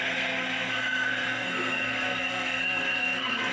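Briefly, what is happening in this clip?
Battery-operated bump-and-go toy train, its small electric motor and gears whirring steadily as it rolls along.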